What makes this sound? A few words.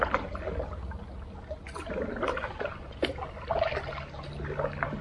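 creek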